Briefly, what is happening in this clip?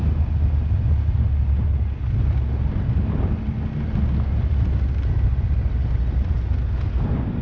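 Motorcycle engine running under way on a loose gravel road, with wind noise on the helmet-camera microphone.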